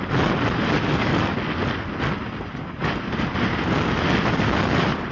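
A rally car's engine running hard along a dirt track in the distance, under heavy wind rumble on the microphone.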